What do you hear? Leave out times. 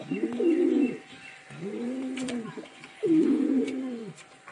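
Siraji pigeon cooing over and over.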